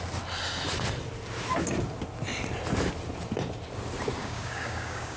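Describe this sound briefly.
A fold-and-tumble sleeper sofa being opened by hand, with scattered soft knocks and thumps from the seat frame and cushions as it is lifted and folded down.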